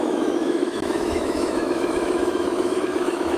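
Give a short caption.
Radio-controlled scale model dump trucks (a Hino 500 and a Fuso) driving loaded along a muddy track, giving a steady, engine-like drone with a fast pulse.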